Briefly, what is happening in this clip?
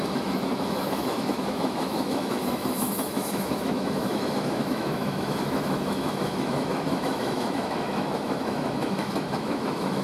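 Freight cars of a mixed manifest train (tank cars, covered hoppers, coal hoppers) rolling past with steady wheel-on-rail noise.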